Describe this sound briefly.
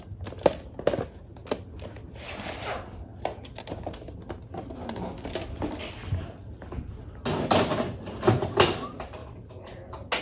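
Handling noise from a TV remote being picked up and its buttons pressed.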